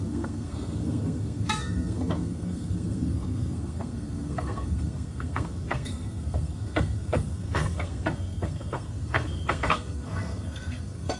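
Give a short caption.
Scattered metallic clinks and knocks of a steel pry bar working against a Hendrickson walking beam on a truck's rear suspension as the beam is levered.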